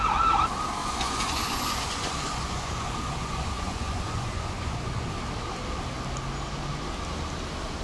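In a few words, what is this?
siren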